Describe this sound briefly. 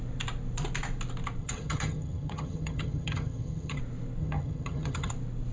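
Typing on a computer keyboard: quick, irregular runs of key clicks with short pauses between, over a steady low hum.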